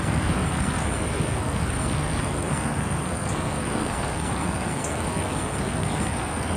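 Outdoor field ambience: a steady wash of background noise with a constant high-pitched insect drone, and four short, high chirps spread through it.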